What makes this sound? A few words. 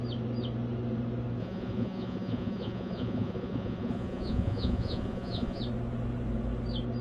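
chick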